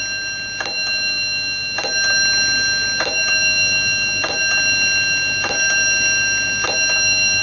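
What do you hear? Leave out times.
The Le Guépard table clock's striking mechanism sounding.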